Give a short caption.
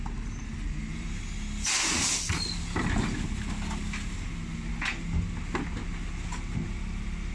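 Dennis Elite 6 bin lorry's diesel engine running steadily at the kerb while wheelie bins are wheeled onto and emptied by the Terberg OmniDEL rear bin lift, with repeated knocks and clatters of the plastic bins and lift.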